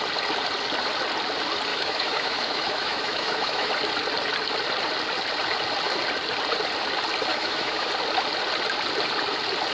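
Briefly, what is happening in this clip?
Shallow woodland stream running over stones with a small cascade upstream.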